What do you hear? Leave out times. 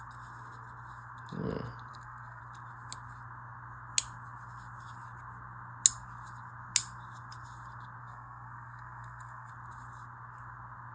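Tools of a titanium-scaled 93 mm Victorinox Swiss Army knife snapping open and shut against the backspring: about six sharp clicks at irregular intervals.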